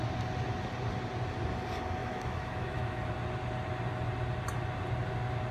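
Microwave oven running, heating a bar of Ivory soap: a steady low hum with fan noise and a faint steady tone above it.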